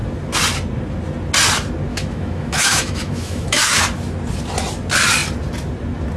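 Metal putty knife scraping across a terrazzo floor as it stirs a dry heap of wall putty and plaster of Paris powder: seven short scrapes, about one a second.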